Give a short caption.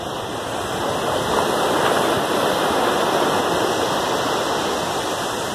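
Small waves breaking and washing up a sandy beach.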